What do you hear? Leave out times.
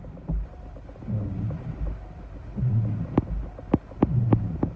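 Wind-driven rain heard from inside a car.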